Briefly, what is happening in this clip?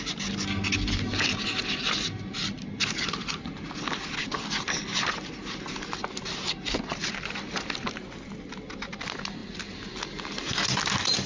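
Plastic packaging and sticker sheets being handled and unwrapped.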